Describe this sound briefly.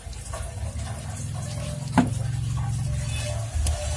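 Stir-fried pak choy in thick sauce being tipped from a pan onto a ceramic plate: soft wet sliding and dripping.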